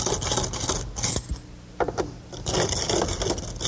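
Screwdriver turning the adjustment screws of an aluminum door threshold, a scratchy grinding of blade in screw with a few clicks, in two spells with a short pause between. It is setting the threshold's height against the bottom of the door.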